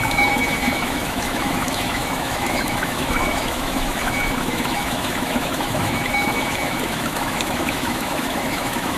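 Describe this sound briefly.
A river flowing steadily, with faint bell tones ringing now and then and fading away.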